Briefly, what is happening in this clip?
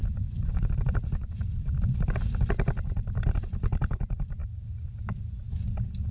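Vehicle driving fast on a dirt road, heard from inside the cabin: a steady low rumble of engine and tyres on the gravel, with frequent irregular knocks as it goes over bumps.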